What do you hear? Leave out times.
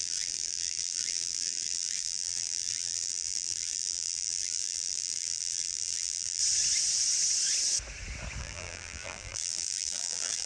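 Steady high-pitched insect chorus, breaking off abruptly a few times, with scattered light rustles and handling knocks.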